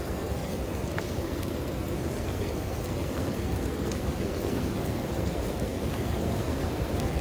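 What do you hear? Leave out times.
Steady rain falling, an even wash of noise with scattered faint drop ticks.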